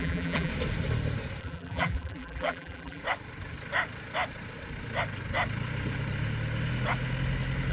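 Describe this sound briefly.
Yanmar EF725T tractor's diesel engine running steadily while pulling a mini round baler that is baling straw.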